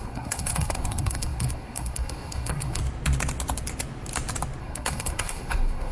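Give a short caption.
Typing on a computer keyboard: a run of irregular keystrokes.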